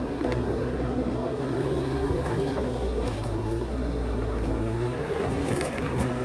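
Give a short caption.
Bobcat T590 compact track loader's diesel engine running under working load, its speed dropping and picking up again several times as the machine works and moves, with a few sharp knocks.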